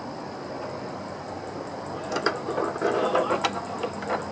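Light metallic clicks and rattles from a loosened bolt and the blade-guard link parts of a sliding compound miter saw being unscrewed and taken off by hand. They come in the second half, after a couple of quiet seconds.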